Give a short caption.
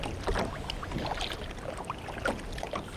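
Double-bladed kayak paddle stroking through lake water: a string of short, irregular splashes as the blades dip and pull.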